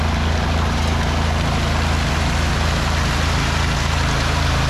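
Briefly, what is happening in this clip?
Construction machinery engines running with a steady low drone and an even hiss over it, unchanged throughout.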